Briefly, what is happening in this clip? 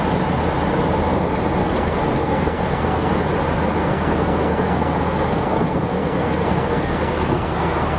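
Steady road, wind and engine noise heard from inside an open convertible cruising at highway speed.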